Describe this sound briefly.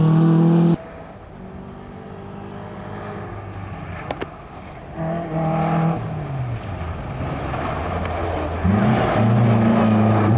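Rally car engines running hard on a gravel stage, including an Opel Manta.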